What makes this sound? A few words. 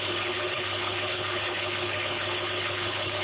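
metal lathe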